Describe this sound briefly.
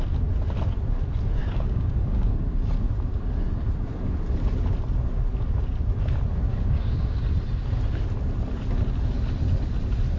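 Wind buffeting the microphone of a bike-mounted camera while cycling, a steady low rumble.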